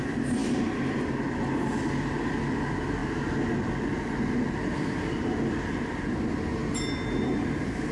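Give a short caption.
Sendai Subway Tozai Line 2000 series linear-motor train running steadily through a tunnel, heard from inside the front car: a constant rumble of wheels on rail with a faint steady whine and occasional light clicks.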